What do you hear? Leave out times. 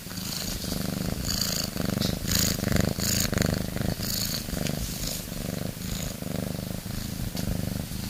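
Bengal kitten purring faintly and steadily, very close to the microphone as it is stroked, with soft crackling rustles of its fur brushing the microphone.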